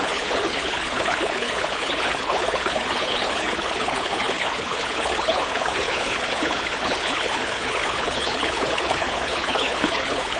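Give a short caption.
Steady rushing, trickling noise like running water in a stream.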